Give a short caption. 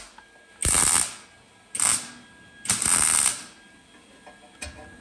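Wire-feed (MIG) welder arc tack-welding a thin sheet-metal air cleaner housing.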